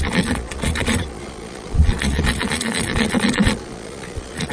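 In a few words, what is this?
hand saw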